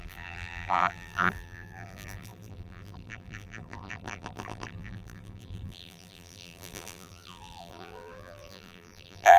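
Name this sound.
rooster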